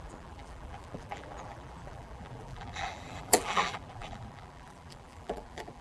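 Footsteps on an asphalt driveway and handling noise from a hand-held camera, with one sharp knock about three and a half seconds in.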